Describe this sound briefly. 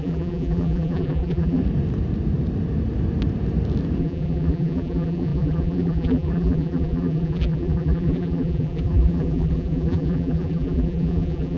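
Airbus A320 cabin noise: a steady low rumble of engines and airflow, unchanging throughout.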